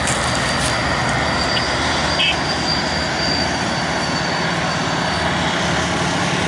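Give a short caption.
Steady outdoor noise of motor traffic.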